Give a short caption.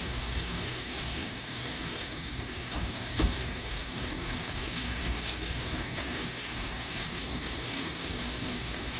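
Sliced red onion sizzling steadily in a frying pan on a gas stove, with an occasional sharp click.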